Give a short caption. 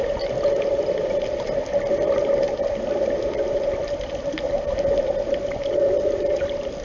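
Muffled underwater sound from a submerged camera.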